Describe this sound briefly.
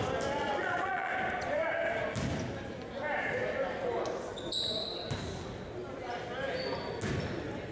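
Basketball game sounds in a gym: the ball bouncing on the hardwood court, many brief high sneaker squeaks, and players' indistinct shouts, all echoing in the large hall.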